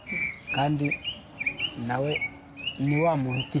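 A man speaking in short phrases, with many short, high chirps of small birds repeating in the background throughout.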